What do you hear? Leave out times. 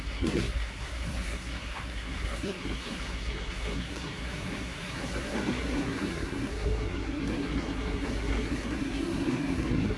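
ÖBB class 4020 electric multiple unit running along the line, heard from inside the passenger compartment: a steady rumble of wheels on rail.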